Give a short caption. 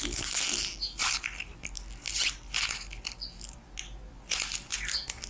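A clay ball crushed and broken apart by hand, the clay crackling and crunching.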